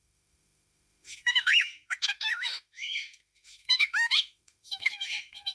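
Cockatiel chirping and squawking: a quick run of short, high calls about one and a half seconds in, another burst near four seconds, then softer chirps near the end.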